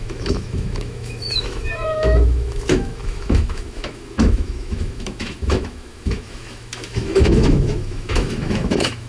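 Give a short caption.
Thumps, knocks and rattling as a storage shed's door is opened and tools and gear are moved about.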